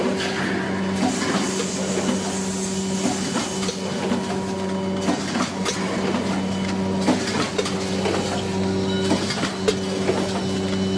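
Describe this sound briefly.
Packaging machine running: a steady motor hum under continual irregular clicking and clattering of its mechanism.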